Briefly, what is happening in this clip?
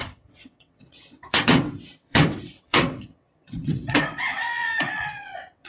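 Sharp knocks and clacks of a PC case's front panel being pushed and snapped back onto the case, about seven in all.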